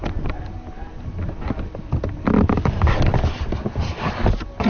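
Irregular knocks, bumps and rubbing of a webcam being picked up and moved, handled right against its own microphone, with a busier cluster of knocks a little past the middle.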